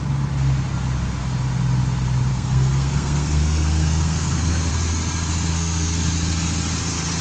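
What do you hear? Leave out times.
Diesel engines of a PNR diesel multiple unit running under load as the train pulls out and passes close.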